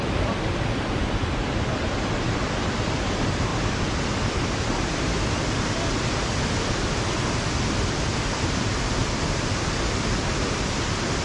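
Waterfall: a steady, loud, unbroken wash of falling water.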